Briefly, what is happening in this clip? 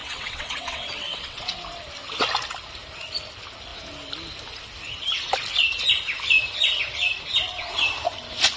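Hands splashing and squelching in shallow muddy water, with irregular slaps and wet clicks as fish are grabbed and dropped into a basin.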